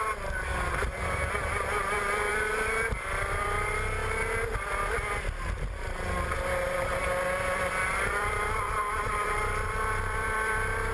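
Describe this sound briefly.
Two-stroke shifter kart engine at racing speed, heard from on board. Its pitch climbs, drops back and climbs again over and over as it is revved out and run through the gears.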